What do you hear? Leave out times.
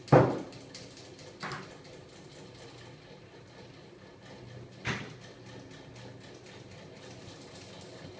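Homemade magnet-engine rig with a small electric motor driving its flywheels, running with a steady mechanical hum. Four short knocks come from the small battery being handled and set down on the table.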